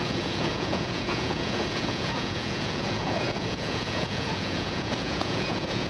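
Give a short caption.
Freight train of covered hopper cars rolling past, its steel wheels rumbling and clattering steadily over the rail joints.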